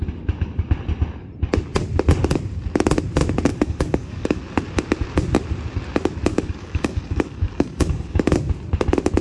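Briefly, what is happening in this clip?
Aerial fireworks display.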